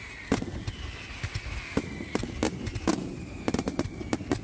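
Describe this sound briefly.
Fireworks display: aerial shells launching and bursting in quick succession.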